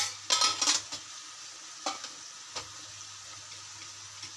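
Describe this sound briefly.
Whole spices and a bay leaf frying gently in hot oil in an aluminium kadai, with a few short clinks and knocks of metal on the pan.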